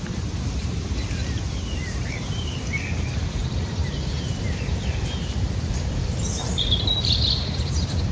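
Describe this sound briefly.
Wind buffeting the microphone in a steady low rumble, with small wild birds singing in short chirpy phrases over it.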